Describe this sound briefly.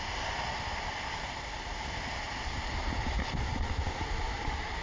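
The steady roar of a large, heavy waterfall at close range.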